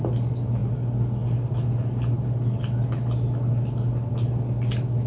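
A bite of pizza being chewed: scattered soft mouth clicks and small crunchy ticks, the clearest about a third of half a second in and again near the end. A steady low hum runs beneath it and is the loudest sound.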